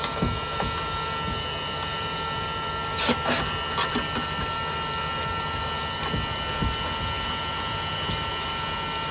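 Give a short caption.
Small electric water pump for a camper-van kitchen sink running steadily with water flowing from the tap.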